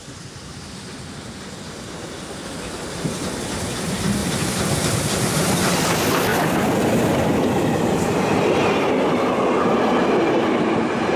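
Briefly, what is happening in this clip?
Steam train hauled by a class 52 2-10-0 locomotive passing at speed.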